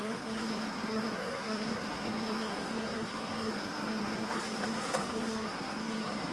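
Hugos portable mini air conditioner running: a steady rush of fan air with a constant low hum.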